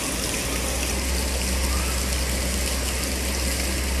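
Steady rush of water from a small waterfall spilling down a rock face into a pool, with a low steady rumble underneath.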